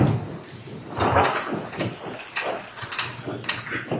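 A roomful of people sitting down after being told to be seated: chairs moving and scattered knocks and rustling, coming irregularly.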